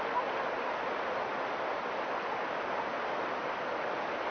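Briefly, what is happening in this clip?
River rapids rushing steadily over rocks, a constant even hiss of moving water.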